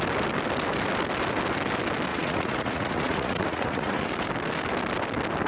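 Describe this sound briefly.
Steady rush of wind buffeting the microphone, mixed with the road noise of a moving car.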